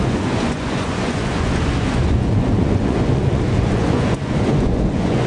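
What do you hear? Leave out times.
Thunderstorm at night: rain hissing steadily.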